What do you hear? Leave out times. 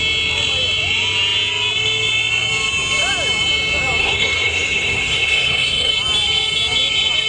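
Many motorcycles riding past together, their engines running with rising and falling revs, horns held and tooting nonstop over a crowd shouting and cheering.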